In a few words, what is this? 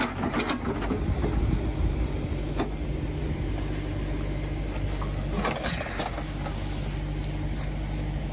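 backhoe loader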